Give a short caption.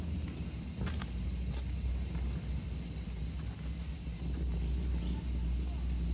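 Steady, high-pitched insect chorus in summer vegetation, with a low rumble underneath.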